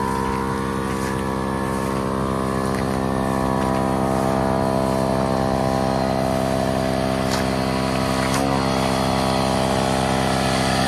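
Electric air pump running steadily with a motor hum while inflating the air beams of an inflatable tent, then cutting off suddenly near the end.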